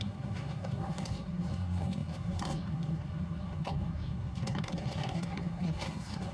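Light rustling and scattered crackling clicks in dry leaf litter and soil, with one louder knock about five and a half seconds in, over a steady low hum.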